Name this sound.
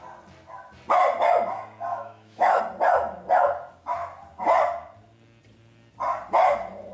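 dog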